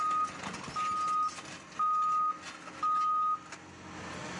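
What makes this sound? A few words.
backup alarm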